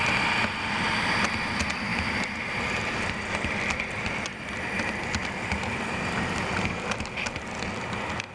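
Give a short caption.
HO scale model diesel locomotives running past close by: a steady whir of motors and gearing with scattered clicks of wheels on the track.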